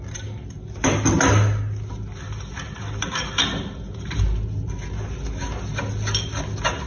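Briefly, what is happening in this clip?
Metal clinks and scrapes of a wrench and the chrome Sloan flush valve body being worked loose from its supply and spud couplings and lifted off. Several sharp clinks.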